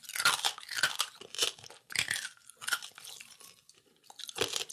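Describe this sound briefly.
Close-up crunching and chewing of angel-hair candy, brittle threads of spun sugar syrup boiled until lightly caramelized. It comes as bursts of crisp crackling bites.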